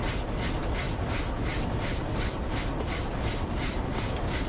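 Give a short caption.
W class steam locomotive running steadily along the line: an even, quick rhythm of exhaust beats over a continuous low rumble of the engine and wheels on the track.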